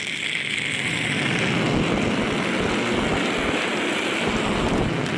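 A man's vocal imitation of a jet airliner passing low overhead, made close into a handheld microphone. It is one long rushing noise: a hiss from the start, and a deeper rumble that swells about two seconds in and holds.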